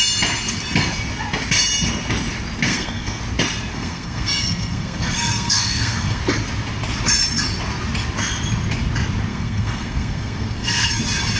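Passenger train running at speed, heard from its open coach door: a steady rumble of the wheels on the track with clickety-clack at rail joints, and repeated short high-pitched wheel squeals, the longest about eleven seconds in.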